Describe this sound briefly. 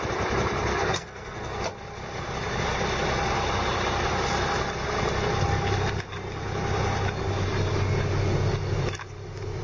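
1988 International S1954 medium-duty truck engine idling steadily.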